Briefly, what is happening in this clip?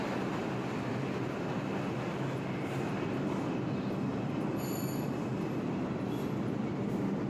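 New York City subway trains running on the tracks in an underground station: a loud, steady din of steel wheels on rail, with a few brief high wheel squeals.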